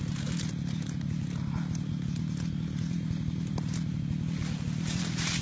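Two-stroke chainsaw running at a steady pitch, with scattered crackles and clicks over it.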